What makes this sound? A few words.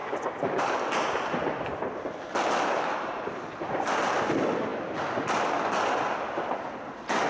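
fireworks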